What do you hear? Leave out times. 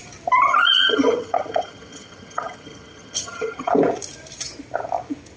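Corn kernels being thumbed off a cob by hand, clicking and rattling into a plastic bowl. Mixed in are short high squeals from baby monkeys.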